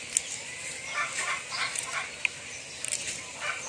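Short animal calls, clucks and chirps coming in quick clusters, with one brief high peep about two and a half seconds in.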